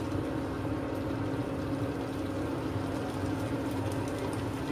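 Ground chili sambal frying and bubbling in oil in a wok, over a steady hum from the induction cooktop.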